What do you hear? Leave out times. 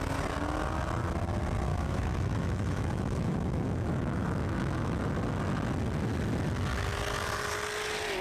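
V8 muscle-car engines running at low speed side by side, a steady exhaust drone whose pitch shifts as they change speed.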